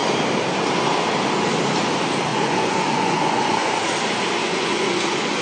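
Steady ambient background noise with no distinct events, a constant hum-like hiss at an unchanging level.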